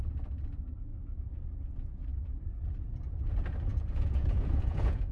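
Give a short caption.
Camper van driving on a gravel road, heard from inside the cab: a steady low rumble of engine and tyre noise that swells louder a few times.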